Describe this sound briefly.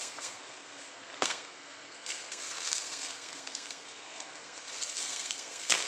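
Plastic snack packets and wrappers crinkling and rustling as they are handled and piled up, with a sharp crackle of the plastic now and then.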